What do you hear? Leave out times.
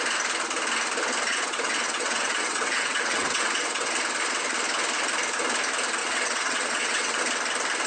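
Mercedes-Benz W123 with its engine running and warming up and the cabin heater blower on, a loud, steady rushing noise that begins abruptly.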